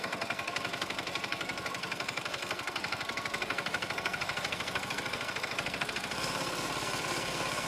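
Mahindra Yuvraj 215 NXT mini tractor's single-cylinder diesel engine running steadily with a fast, even thudding pulse while pulling a cultivator through the soil. It gets a little louder about six seconds in.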